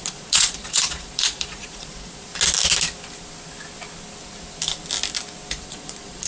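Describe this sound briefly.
Irregular clicks and light knocks of small tools and plastic laptop parts being handled as a laptop is taken apart.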